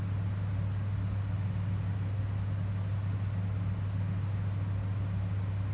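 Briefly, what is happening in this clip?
A steady low hum with a fainter hum an octave above and a light even hiss, unchanging throughout: constant background noise in the recording.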